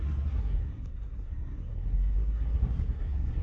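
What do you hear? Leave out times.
Steady low rumble of a heavy 3.2-tonne camper van's engine and road noise, heard from inside the cab as it climbs a steep mountain pass road.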